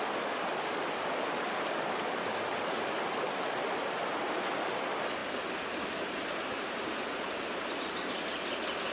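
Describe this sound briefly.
Rapids rushing steadily over rocks, with short songbird trills heard through the water noise several times.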